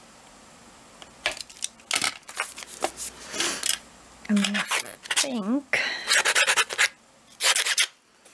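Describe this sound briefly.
Small metal nail file rasping along the cut edges of slots in chipboard, in short irregular strokes, cleaning off loose dusty fibres.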